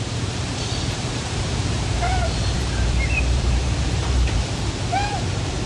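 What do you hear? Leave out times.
Birds calling faintly over steady outdoor background noise.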